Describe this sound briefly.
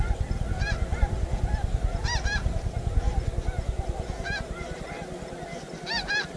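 Snow geese calling: a constant chorus of many overlapping honks, with a few louder calls standing out.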